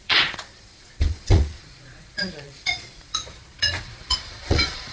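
Pool balls knocking together: sharp clacks and knocks, two heavier ones in the first second and a half, then a fairly even run of about two a second, some leaving a short bright ring.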